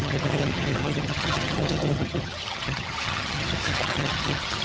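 Wind buffeting the microphone: an uneven, gusty low rumble that swells and drops.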